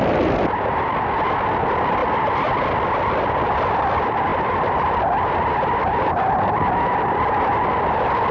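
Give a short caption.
Steady wind rushing over a camera microphone as a tandem skydiver falls through the air.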